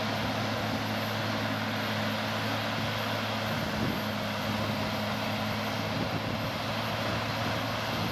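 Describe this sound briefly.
CLAAS Xerion tractor's diesel engine running steadily under load while pulling a soil-working implement, a constant drone with a low hum.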